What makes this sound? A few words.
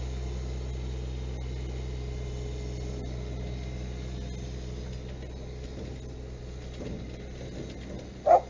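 engine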